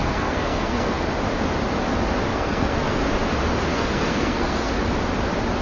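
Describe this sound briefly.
Ocean surf breaking and washing over a rocky shore.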